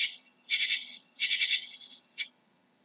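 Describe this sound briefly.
Katydid calling.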